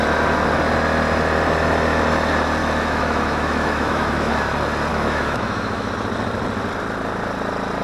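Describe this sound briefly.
ATV engine running as the quad drives along a dirt trail.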